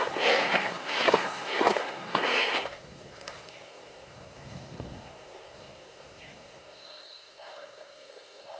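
A hiker's hard, rapid breathing and footsteps on snow while climbing quickly uphill, a run of breaths about every second. It cuts off about two and a half seconds in, leaving near silence.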